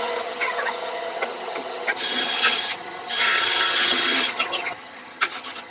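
Cordless drill, a DeWalt 20V Max, driving screws into 2x4 framing lumber in two short runs about one and a half seconds in, the second a little longer.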